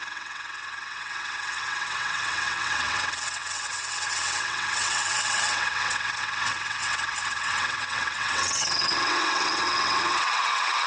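Sieg SX2P mini mill running a 6 mm end mill through brass: a steady motor whine under the rasp of the cut. A brief falling squeal from the cutter about nine seconds in is the loudest moment.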